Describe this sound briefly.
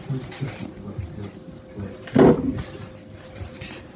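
Peeled potato pieces dropped one at a time into an ActiFry's pan.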